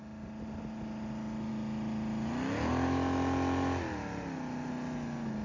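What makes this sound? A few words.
boat engine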